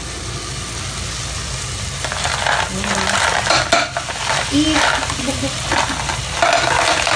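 Live clams in their shells tipped from a plastic container into a hot pan of frying tomato and onion and scraped out with a spatula: shells clattering against each other and the pan over a frying sizzle. The clatter comes in bursts from about two and a half seconds in and is thickest near the end.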